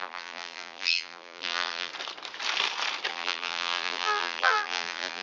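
Torn Christmas wrapping paper crinkling and crackling as it is scrunched up and gathered by hand, with a couple of short chirps a little past four seconds in.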